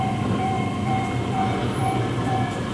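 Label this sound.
crossing bell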